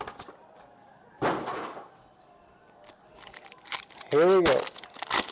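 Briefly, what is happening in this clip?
Foil wrappers of 2013 Bowman Chrome baseball card packs being torn open and crinkled by hand, with cards handled and shuffled: a run of short sharp crackles and rustles.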